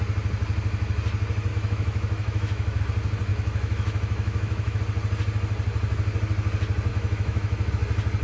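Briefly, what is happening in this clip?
Honda CB150R's single-cylinder engine idling with a steady, even pulse.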